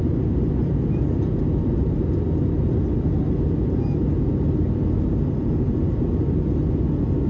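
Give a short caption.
Cabin noise inside an Airbus A321neo with its Pratt & Whitney PW1100G geared turbofans running: a steady, deep drone of engines and airflow, with a faint steady whine over it and no change in level.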